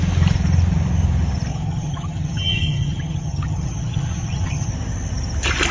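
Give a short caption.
Pond water sloshing and splashing as a man wades and handles a cast net.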